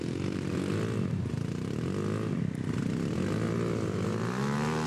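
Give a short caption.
Motoland XR 250 enduro motorcycles, single-cylinder four-stroke 250s, revved hard again and again, the engine note surging up and dropping back several times as the rear wheels spin in deep mud.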